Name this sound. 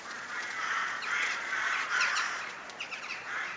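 crow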